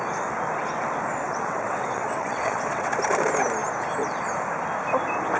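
Small birds chirp faintly at a distance over a steady outdoor hiss. A brief, louder flurry of close sound comes about three seconds in.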